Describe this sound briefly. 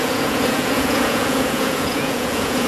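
Honeybees buzzing at the entrance of a traditional wooden hive: the steady hum of many bees, level in pitch.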